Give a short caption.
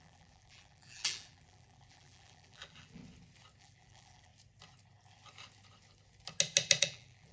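Hot ghee and browned milk solids poured from a pan through a steel mesh strainer into a steel container, with a steady liquid pour and the scrape of a spoon on metal.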